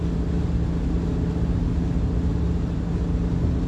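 Car interior road noise while cruising at highway speed: a steady low rumble of tyres and engine with a constant low hum.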